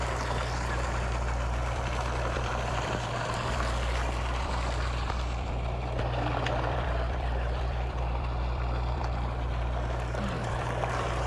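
Sportfishing boat's engine droning steadily, a low hum under an even rushing noise of wind and water.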